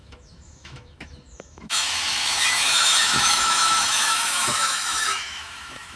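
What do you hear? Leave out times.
Light knocks and taps on wood.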